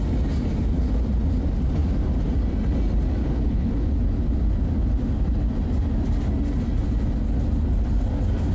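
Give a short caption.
Freight train cars (tank cars and boxcars) rolling past at close range: a steady, heavy rumble of steel wheels on rail, broken by many sharp clicks and clacks as the wheels cross rail joints.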